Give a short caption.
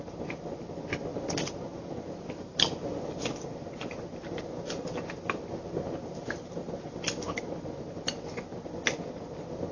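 A spoon clicking and scraping against a bowl, with chewing and biting between.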